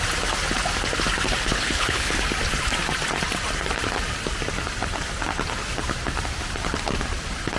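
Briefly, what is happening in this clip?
Steady rain falling, with many separate drops striking close by.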